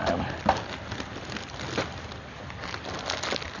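Clear plastic bags crinkling and caramel popcorn rustling as it is scooped by hand and poured into the bags, with irregular crackles and small clicks.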